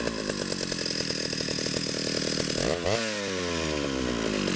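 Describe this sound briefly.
Vintage Stihl 075AV two-stroke chainsaw engine revved in several quick throttle blips, each rising sharply and falling back.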